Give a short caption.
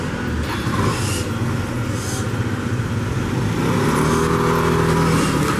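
Barn owls giving a few short, harsh hisses, over steady street-traffic noise.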